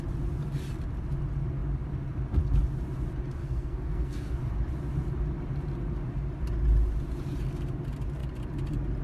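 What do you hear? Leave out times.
Steady low rumble of a car's engine and tyres heard from inside the moving car.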